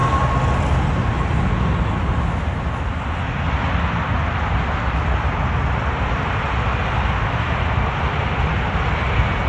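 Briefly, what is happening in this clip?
Business jet on final approach passing low overhead.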